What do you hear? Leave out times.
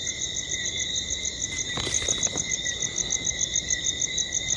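Nighttime chorus of calling animals: a dense, steady high trilling in several layered pitches, with a few faint knocks.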